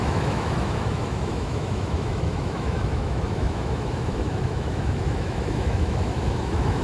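Rough ocean surf breaking and washing up the beach, a steady rushing wash of waves, with wind buffeting the microphone and adding a low rumble.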